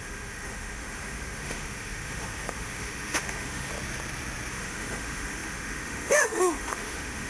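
A dog barks twice in quick succession about six and a half seconds in, over a steady low rumble of outdoor noise.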